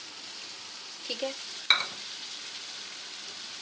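Mutton, onions and fried bitter gourd (karela) sizzling steadily in ghee in a cooking pot, a soft even frying hiss. Just under two seconds in, a single sharp metallic clink of a utensil against the pot.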